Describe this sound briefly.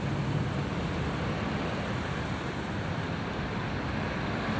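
Steady street traffic noise, a continuous low rumble of road vehicles, picked up by an analogue camcorder's built-in microphone.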